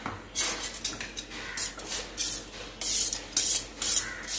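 Steel spoon scraping cooked rice out of a perforated steel colander into a pot: a run of short scrapes, coming stronger and closer together in the second half.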